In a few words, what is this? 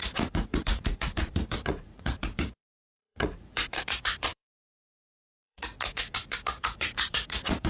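LEGO bricks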